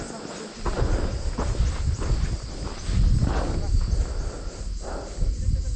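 A steady, high-pitched chorus of insects chirping in the hillside scrub, over a low, uneven rumble of wind on the microphone.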